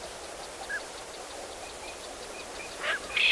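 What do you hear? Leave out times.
Green-winged teal calling: short, high whistled peeps repeated through the recording.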